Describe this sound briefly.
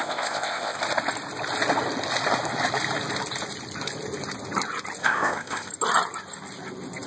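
Dogs splashing as they swim through pond water.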